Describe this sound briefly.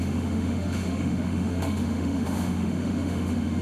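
The steady roar and low hum of a commercial wok station, its gas burner and overhead exhaust hood running continuously.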